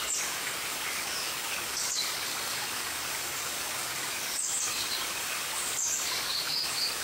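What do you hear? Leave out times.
Forest ambience: birds calling over a steady even hiss.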